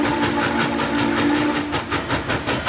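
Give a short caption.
Norfolk and Western 611, a Class J 4-8-4 steam locomotive, passing close by.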